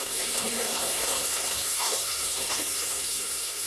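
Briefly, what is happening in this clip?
Chopped onion and green chillies sizzling in hot oil and cumin in an aluminium pressure cooker. They are stirred, and the stirring tool knocks and scrapes against the pot now and then.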